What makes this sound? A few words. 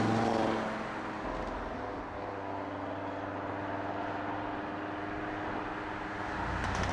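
car engine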